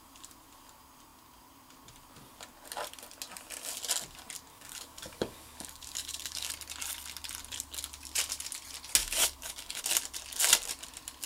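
Foil wrapper of a trading-card pack crinkling and tearing as it is opened by hand, faint. Quiet at first, then irregular crackles from about two and a half seconds in, a few sharper ones near the end.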